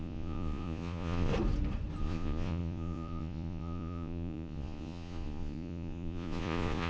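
Hyundai HX220AL excavator's travel alarm beeping in short, evenly spaced beeps with pauses between groups, over the machine's running diesel engine. Two loud impacts break in, about one and a half seconds in and again near the end.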